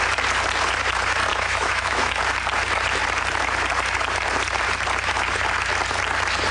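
Applause from a small group of people clapping by hand, dense and steady throughout.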